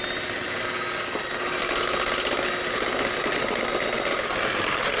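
KitchenAid Professional 9 electric hand mixer running steadily with a high motor whine, its beaters whipping cream toward firm peaks in a ceramic mixing bowl. From about one and a half seconds in, a rattling clatter of the beaters in the bowl joins the whine and grows loudest near the end.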